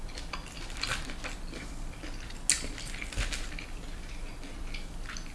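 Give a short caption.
Close-up chewing of a mouthful of loaded tater tots with cheese and ranch: wet mouth sounds with many small, irregular clicks and soft crunches.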